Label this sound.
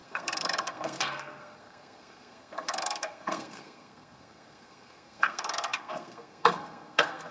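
ratchet wrench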